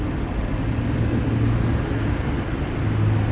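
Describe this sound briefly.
Steady low rumble over a background hiss.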